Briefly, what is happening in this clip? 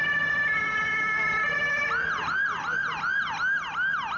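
Emergency vehicle sirens in changing patterns. First come several overlapping sirens wailing up and down.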